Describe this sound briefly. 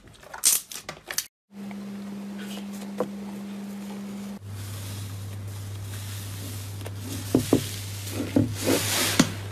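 Thick slime kneaded and squeezed by hand, making sticky clicks and crackling pops.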